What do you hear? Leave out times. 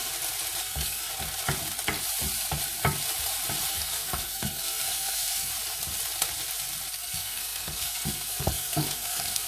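Sliced onion and shrimp sizzling in a hot nonstick frying pan, stirred with a wooden spatula that clicks and scrapes against the pan.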